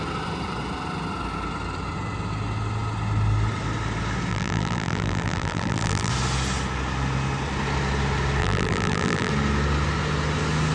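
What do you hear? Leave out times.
Diesel semi-truck engines running, their pitch rising and falling several times as the trucks pull through their gears.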